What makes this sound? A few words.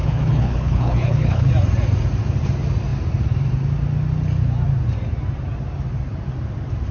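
traffic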